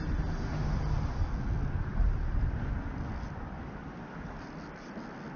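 Wind buffeting the microphone, mixed with road traffic rumbling past on the neighbouring highway bridge; loudest in the first three seconds, then easing.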